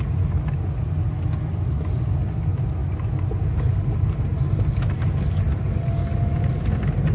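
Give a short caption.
Steady low rumble of a car's engine and tyres on the road, heard from inside the moving car's cabin.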